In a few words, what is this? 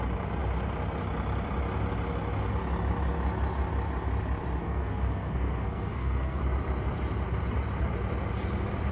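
truck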